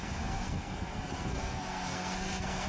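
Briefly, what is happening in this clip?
Case CX240 excavator's diesel engine running as the boom and arm move and the bucket lowers, a dense low rumble.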